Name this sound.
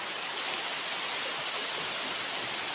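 water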